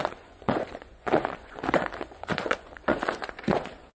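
Footsteps of a person walking at an even pace, about seven steps, roughly one every 0.6 seconds.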